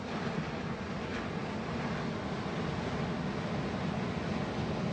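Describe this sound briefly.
Ocean surf breaking and washing over a boulder rock wall, with wind buffeting the microphone.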